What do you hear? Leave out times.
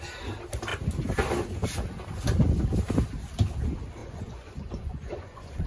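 Wind buffeting the microphone in gusts on a small boat in choppy water, with scattered knocks and rustles as a gill net is hauled in by hand over the side.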